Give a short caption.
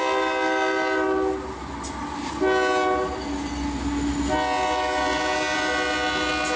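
Union Pacific diesel locomotive's air horn blowing a series of about eight blasts, mostly long with a few short ones, as the grain train approaches the grade crossings. Between blasts there is a low rumble from the train, growing as it nears and the hopper cars pass.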